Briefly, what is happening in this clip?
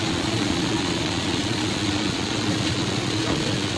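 Dal mill running steadily with pulses feeding through it: a loud, even mechanical noise with a constant hum and a few faint clicks.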